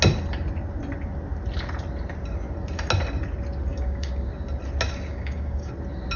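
Silicone spatula tossing creamy macaroni salad in a glass mixing bowl: soft, faint stirring of the dressed pasta, with scattered light taps and clicks of the spatula against the glass.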